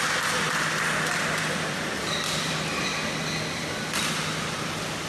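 Rhythmic clapping, about three to four claps a second, dying away about one and a half seconds in, over a steady low hum.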